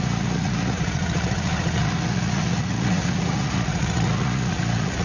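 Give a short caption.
Allis-Chalmers B tractor's four-cylinder gasoline engine running as the tractor is driven.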